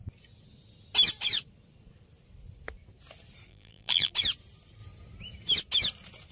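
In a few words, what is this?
parakeet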